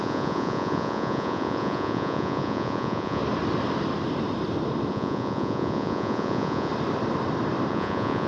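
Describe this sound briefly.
Rough surf breaking steadily on a sandy beach, with wind blowing across the microphone.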